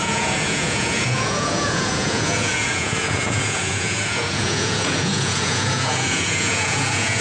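A power tool running steadily in a metal workshop, a noisy hiss with a high whine that drifts slowly up and down in pitch.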